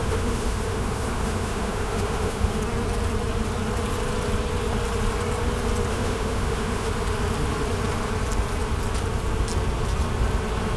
Sound effects > Natural elements and explosions
A swarm of wasps in a bush in Jamaica. Recorded on ZoomH5, the recording contains some handling noise which will need to be edited out.
bee, beehive, bees, buzz, buzzing, hive, insect, insects, swarm